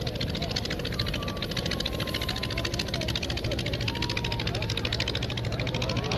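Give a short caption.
Single-engine light aircraft's propeller engine running with a fast, steady pulsing as the plane flies low over the sea with suspected engine trouble, just before it ditches.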